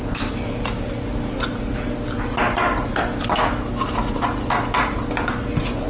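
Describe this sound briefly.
Light clicks and taps of plastic Play-Doh toy pieces and a dough can being handled on a tabletop: scattered single knocks.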